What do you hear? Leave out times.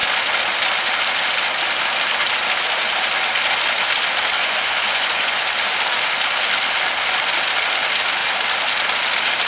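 Small waterfall spilling over a rock ledge into a stream.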